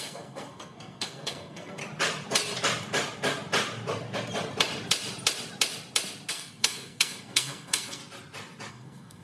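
Hammer blows struck in a steady rhythm, about three a second, dying away near the end.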